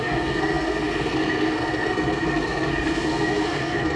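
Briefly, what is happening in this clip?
Steady road and wind noise from a camera riding on a bicycle through light street traffic, with a constant hum at an unchanging pitch.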